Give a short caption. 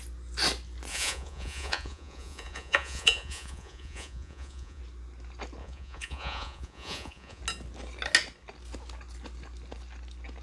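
A man eating a meal: chewing with mouth sounds, and cutlery clicking against bowls, over a steady low hum.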